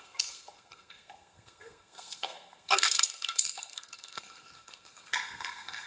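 Plastic toys and blocks clattering and knocking on a hard tile floor as they are handled, in several irregular bursts, the loudest a little past halfway.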